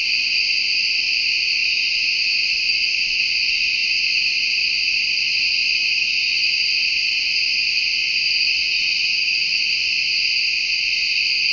Soundscapes > Nature
Wooded Yard Crickets at Night in Autumn
Stereo field recording of a secluded, wooded back yard at night with prominent crickets. Recorded in Milford, Massachusetts on a Sound Devices 833 with an Audio Technica BP 4025 (XY Stereo).
Night, Forest, Crickets, Massachusetts, Autumn, Woods, Stereo, Bugs, Fall